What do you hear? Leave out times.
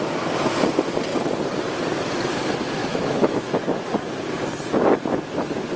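Wind buffeting the microphone while riding on a moving motorbike, over the running noise of the bike and the motorbike traffic around it, in uneven gusts.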